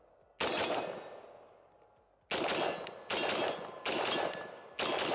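Daniel Defense DD4 M4A1 RIII 5.56 AR-15 firing five single shots at steel plate targets, each shot followed by a ringing tail. There is one shot about half a second in, then after a pause four more come in quicker succession, a little under a second apart.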